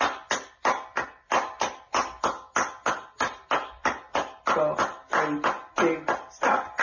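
Hand claps in an even, steady run of about three a second, the quick paired-quaver 'jogging' rhythm, stopping shortly before the end.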